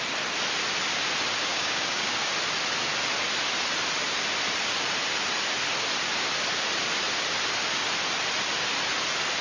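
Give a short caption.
Steady, unchanging hiss like static or white noise, with no rise, fall or rhythm.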